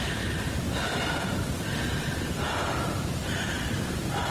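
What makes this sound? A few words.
breathing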